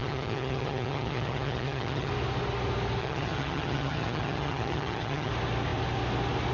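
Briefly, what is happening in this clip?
Diesel engine of a Thaco Forland truck heavily loaded with acacia logs, running steadily under load as it climbs a steep dirt track.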